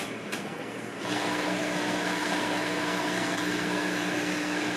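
Two light clicks, then about a second in a De'Longhi espresso machine's vibration pump starts a steady hum as it pushes water through the portafilter and brews a shot.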